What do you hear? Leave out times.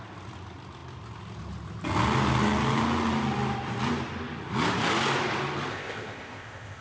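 Monster truck engines revving hard and dropping back over and over, the revs rising and falling. The sound changes abruptly a few times between shots.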